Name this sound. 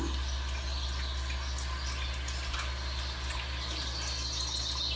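aquarium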